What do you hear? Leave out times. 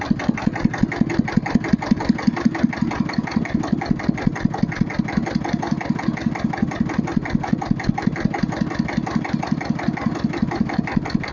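Hebei tractor engine idling with a steady, even beat of rapid firing pulses.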